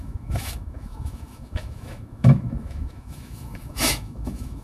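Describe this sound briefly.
Hands working around the oil filler on a plastic engine cover: rubbing, with scattered clicks and knocks.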